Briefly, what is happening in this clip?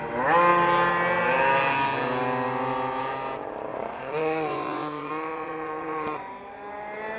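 Several Blata minimoto pocket bikes with small two-stroke engines racing on a track, their high-pitched engine notes repeatedly climbing and dropping as riders rev through the corners, overlapping one another.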